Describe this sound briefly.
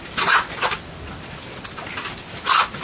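Hand saddle stitching of vegetable-tanned leather.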